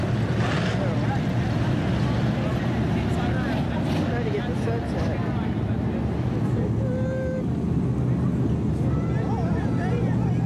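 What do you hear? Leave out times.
Hobby stock race car engines running on a dirt oval, a steady low rumble with a few brief swells as cars pass, heard from the grandstand.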